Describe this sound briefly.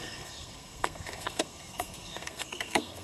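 Irregular small clicks and taps of hands working a cable and its plastic plug while connecting it to a battery monitor.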